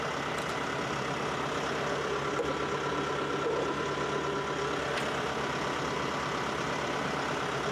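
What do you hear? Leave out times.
Shibaura diesel engine of a Lovol TB554 tractor idling steadily, heard from inside the cab.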